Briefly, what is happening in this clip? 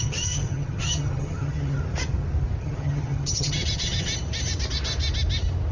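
A small songbird calling.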